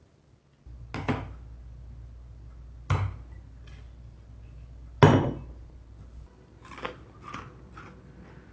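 A few short knocks and clicks of tableware and food being handled in a quiet room: one about a second in, another about three seconds in, a louder one about five seconds in, then three lighter clicks near the end.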